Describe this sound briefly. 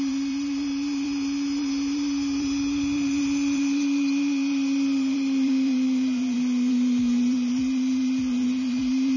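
Dremel rotary tool in a drill stand, fitted with a 1 mm metal drill bit and set to a low speed, drilling a hole into a piece of amber.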